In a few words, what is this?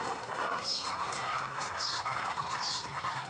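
toy truck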